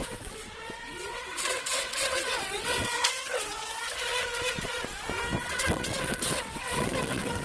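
ECO Expert 2008 RC speedboat's motor running at speed on the water: a steady high whine that dips and bends in pitch about two and a half seconds in as the boat turns, then holds steady again.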